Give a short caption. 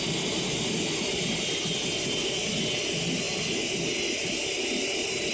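Homemade turbojet engine built from an HC5A turbocharger running steadily: a loud rush of combustion and exhaust over a steady high turbine whine.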